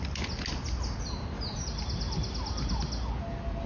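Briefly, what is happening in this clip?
A small songbird singing fast, high trills of rapidly repeated notes over a steady low outdoor rumble.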